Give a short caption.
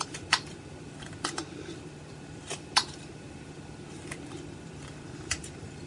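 Whittling knife taking short cuts in a small wood carving: faint, irregular snicks of the blade slicing the wood.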